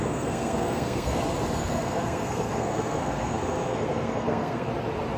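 N700 series shinkansen train moving along a station platform, a steady rush of wheel and running noise.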